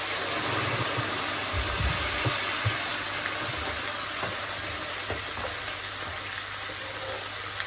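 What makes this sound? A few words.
frying pan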